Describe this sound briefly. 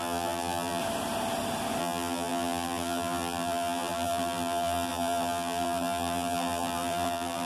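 Indesit washer-dryer running in its wash programme: a steady low hum and rumble with a motor whine that rises slowly in pitch.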